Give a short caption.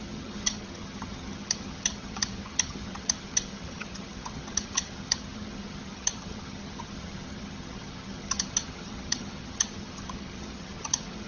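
Irregular sharp clicks from a computer's mouse and keyboard while a map is being navigated on screen, over a steady low hum.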